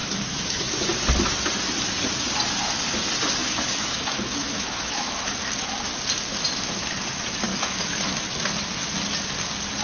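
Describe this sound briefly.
Hailstorm: hail and heavy rain pelting down in a dense, steady hiss, full of small sharp ticks of hailstones hitting the ground and surfaces.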